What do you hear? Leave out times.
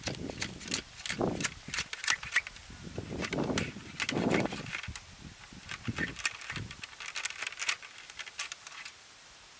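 Scouring stick (ramrod) ramming the charge down the barrel of a .70 calibre matchlock musket. Dull knocks and thuds come first.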